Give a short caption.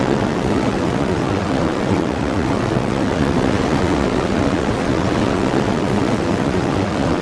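Steady rushing of a fast mountain river running white through a narrow rocky canyon, an unbroken roar of water.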